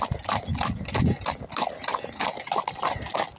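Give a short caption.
Horses' hooves clip-clopping on a hard dirt road, a dense, uneven run of sharp hoofbeats.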